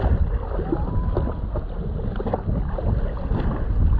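Wind buffeting the microphone with a low, uneven rumble, over water lapping around a jet ski that is drifting at a mooring buoy.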